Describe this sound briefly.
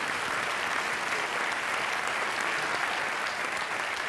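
A large audience applauding steadily, a dense, even clapping.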